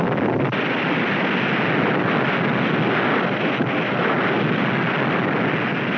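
Test Baker underwater atomic bomb explosion on an old film soundtrack: a loud blast noise that cuts in suddenly out of silence and goes on as a steady rushing roar, easing slightly near the end.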